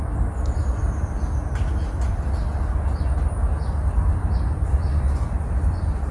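Outdoor ambience: a steady low rumble with faint chirping repeating about once a second.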